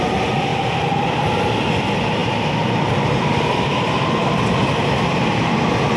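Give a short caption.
TRA EMU3000 electric express train pulling out of an underground station past the platform.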